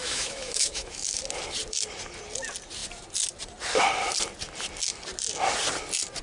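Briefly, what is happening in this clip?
A green willow rod being split lengthwise with a knife into thatching spars (scollops): a run of irregular sharp cracks and snaps as the wood splits along its grain.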